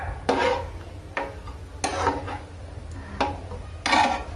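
A spatula stirring thick sambar in a nonstick kadhai: about five separate scrapes and taps against the pan, with wet sounds from the dal mixture.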